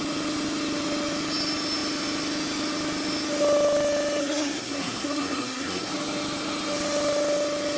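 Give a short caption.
Automatic tool-change CNC woodworking router running.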